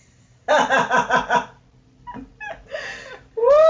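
A woman laughing in a quick run of short 'ha' bursts about a second in. Near the end this becomes a long, drawn-out 'woo!' whoop of delight.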